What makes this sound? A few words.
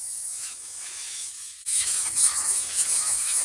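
rubbing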